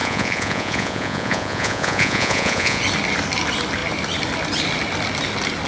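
Steady low rumble of a high-speed rail station platform, with short high chirps repeating throughout.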